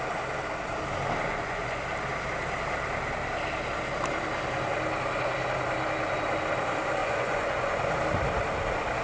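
Volvo heavy truck's diesel engine running at low speed as the truck creeps closer, gradually getting louder.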